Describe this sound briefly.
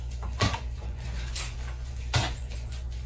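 Knife chopping a bar of baker's chocolate on a cutting board: a few sharp, irregularly spaced knocks.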